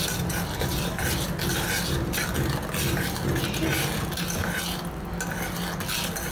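Steel spoon stirring powdered sugar into milk and melted ghee in a stainless-steel bowl, scraping and clinking against the bowl's sides over and over.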